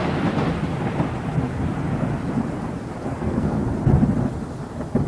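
Thunder rumbling and slowly fading over steady rain, with another low roll about four seconds in.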